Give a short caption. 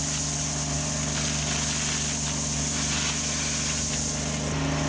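Diesel engine of a compact earthmoving machine running at a steady speed.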